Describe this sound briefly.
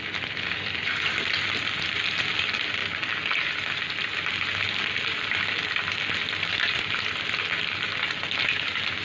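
Besan-coated silver anchovies shallow-frying in hot oil on an iron tawa.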